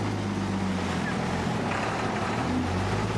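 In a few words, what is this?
truck engine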